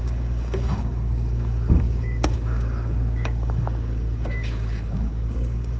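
A few small sharp clicks and light rubbing as hands work the motor cable and its plug along the e-bike's frame, over a steady low hum.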